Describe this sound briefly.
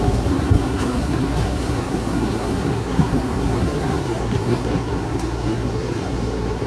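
Meitetsu 5000 series electric train running at steady speed, heard from aboard the car: an even rumble of wheels and running gear, with occasional short clacks.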